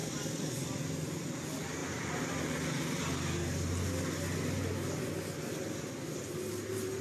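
A motor vehicle passing close by: a low engine rumble that swells to its loudest about halfway through, then fades.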